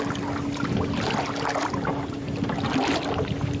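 Steady low hum of a boat motor over faint wind and water noise.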